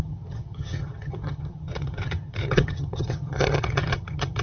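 Jeep ZJ side-mirror glass being pressed and slid by hand into its mirror housing, giving faint scraping and rubbing of plastic with a single sharper knock a little under three seconds in, as the glass is worked down to click into place.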